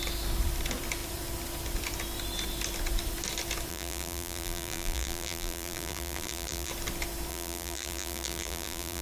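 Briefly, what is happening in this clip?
Computer keyboard typing: scattered, faint keystrokes as numbers are entered cell by cell into a data table.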